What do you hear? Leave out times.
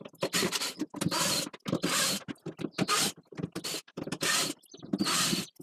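Cordless drill backing screws out of a plywood crate lid in several short bursts, with clicks and knocks between them.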